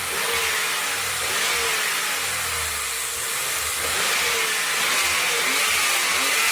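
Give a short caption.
BMW M20B20 inline-six engine, freshly rebuilt with a new camshaft, running with its speed rising and falling again and again.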